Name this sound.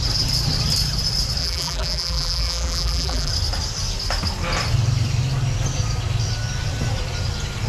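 insects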